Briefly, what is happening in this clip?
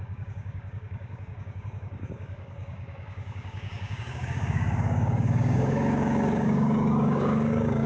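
Kawasaki Teryx S side-by-side's parallel-twin engine running at low revs with slow, even pulses.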